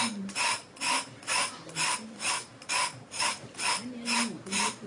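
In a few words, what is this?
knife scraping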